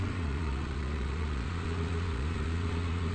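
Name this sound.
crane engine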